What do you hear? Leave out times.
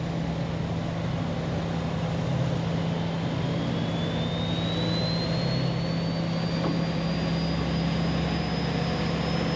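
JR Kyushu KiHa 40-series diesel railcar engine running with a steady low drone.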